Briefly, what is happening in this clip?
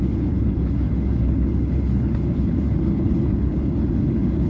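Steady low rumble of engine and rushing air inside the cabin of a Boeing 737-800 climbing after takeoff, heard from a window seat over the wing, its CFM56 turbofans under climb power, with a faint steady whine on top.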